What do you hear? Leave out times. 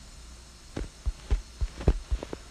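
A steady low hum.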